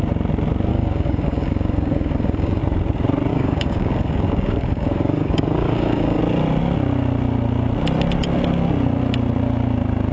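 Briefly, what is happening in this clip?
Yamaha dirt bike's engine running steadily as it is ridden over rough grass ground, the revs rising and falling.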